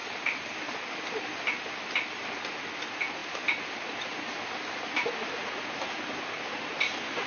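Metal spatula scraping and clinking against an aluminium wok as diced duck meat is stir-fried, about a dozen irregular clicks over a steady sizzle.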